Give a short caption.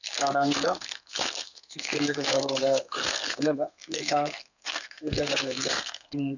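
Plastic wrapping on packed silk sarees crinkling and rustling as the sarees are handled and stacked, on and off between stretches of speech.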